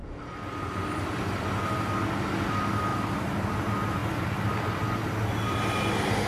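A vehicle's reversing alarm beeping a single high tone about once a second, over a running truck engine and street noise.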